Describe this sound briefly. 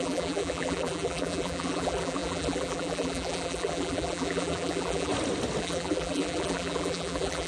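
Steady rush of running water, even and unbroken.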